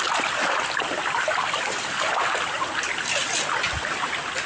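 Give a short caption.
Water splashing as a person wades through a shallow stream, the stream's flow going on underneath with scattered clicks and knocks. A steady high hiss runs throughout.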